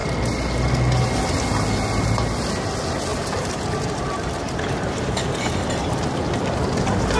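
Fried rice sizzling in a wok over a gas burner: a steady hiss with a few scattered clicks as it is stirred.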